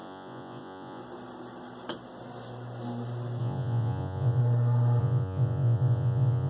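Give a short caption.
Saltwater aquarium pump or filter running with a steady low hum and a faint trickle of water, broken by a few sharp taps.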